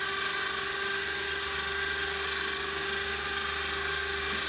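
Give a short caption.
Electric winch motor whining steadily as it pays out cable, lowering a homemade rear-mounted snow blade to the ground.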